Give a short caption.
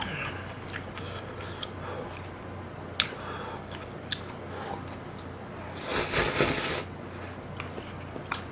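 A person eating ramen noodles from the soup.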